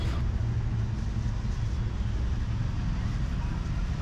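Steady low rumble of street traffic, with motorbikes and cars passing close by.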